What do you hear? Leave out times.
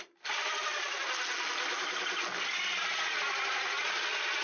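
Makita 10.8-volt cordless drill with a hole saw cutting into a camper van's wall panel.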